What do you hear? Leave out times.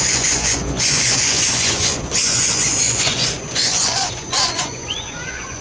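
Nestlings at a ground nest giving harsh, hissing begging calls in quick fluttering bursts while a greater coucal stands over them.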